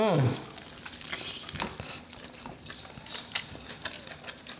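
Eating fried chicken drumsticks up close: bites and chewing, with small crunching clicks from the crispy coating. Just after the start comes a brief voiced sound whose pitch rises and then falls, the loudest thing here.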